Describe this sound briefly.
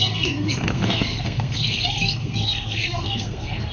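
White fantail pigeons flapping and fluttering their wings as they crowd around to be hand-fed, with a steady high chirping of birds over it.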